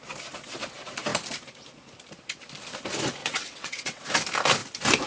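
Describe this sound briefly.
Utility knife slicing through packing tape and plastic stretch wrap on a cardboard box, with a run of scratchy tearing and crinkling strokes.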